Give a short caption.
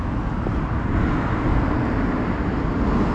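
Steady rushing road noise of a mountain bike being ridden: tyre roar and air rushing past a chest-mounted camera, swelling and easing.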